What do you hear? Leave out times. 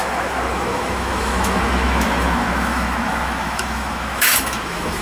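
A low rumbling hiss swells and eases.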